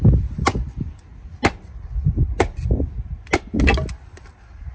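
Rinaldi axe splitting a log on a chopping block: five sharp wooden knocks, about one a second, with the last two close together.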